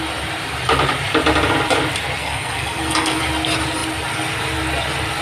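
Gujiyas deep-frying in desi ghee, with a steady sizzle over a low rumble. A wire skimmer clinks and scrapes against the metal pot in a cluster of sharp clicks about a second in, and again briefly around three seconds.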